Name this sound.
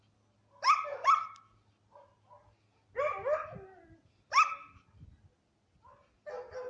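dog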